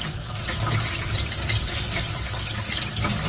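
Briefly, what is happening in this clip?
Kitchen tap running steadily into a stainless steel sink as vegetables are rinsed under the stream. Several short knocks and bumps against the sink stand out.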